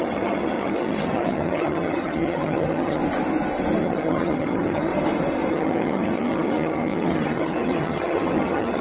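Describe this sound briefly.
A steady hiss at an even level, with a few faint clicks.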